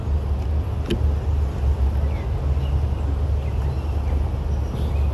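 Wooden beehive frames knocking against the hive box as they are handled and set in: a faint click just after the start and one sharp click about a second in, over a steady low rumble.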